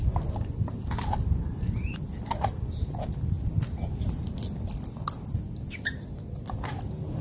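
A Siberian husky mouthing and biting at a whole tomato: a run of small wet clicks and smacks from its teeth and tongue on the fruit, sharpest about two and a half and four and a half seconds in, with faint jingles from its metal collar tags.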